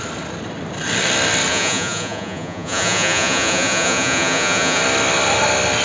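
Construction machinery running with a mechanical whir and rattle, in two stretches: a short one a little over half a second in and a longer one from about two and a half seconds in.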